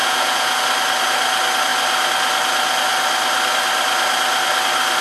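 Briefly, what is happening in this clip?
Dreame H11 cordless wet-dry vacuum running its self-cleaning cycle on the dock: the suction motor and the spinning roller brush give a steady whir with a constant high whine.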